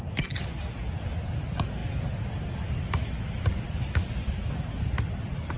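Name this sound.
volleyball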